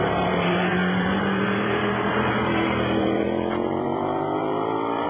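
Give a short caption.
Motorcycle engine pulling hard while riding.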